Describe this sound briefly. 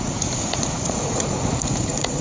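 Wood campfire burning, crackling with scattered sharp pops over a steady low hiss of flame.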